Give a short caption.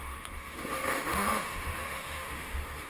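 KTM 85cc two-stroke dirt bike engine being ridden hard.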